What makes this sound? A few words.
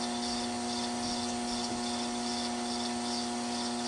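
electrical hum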